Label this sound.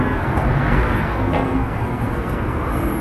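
street traffic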